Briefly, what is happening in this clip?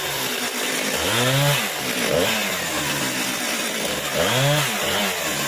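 Husqvarna two-stroke petrol chainsaw cutting through wooden boards.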